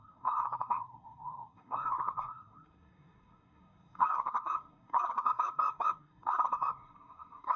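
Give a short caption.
Local Javanese zebra dove (perkutut) singing: repeated coo phrases, each a quick run of staccato notes, with short pauses between phrases.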